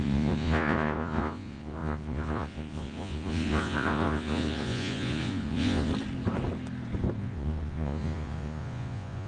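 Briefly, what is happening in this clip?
Polaris Outlaw 525 quad's KTM single-cylinder four-stroke engine revving up and down again and again as it is ridden across dirt, its pitch rising and falling with each burst of throttle.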